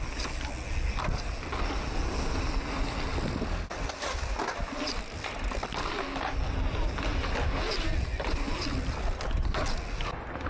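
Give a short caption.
Wind rumbling on a riding mountain biker's action-camera microphone, with repeated knocks and rattles from the bike over the ground.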